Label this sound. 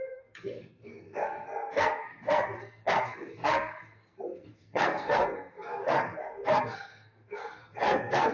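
dog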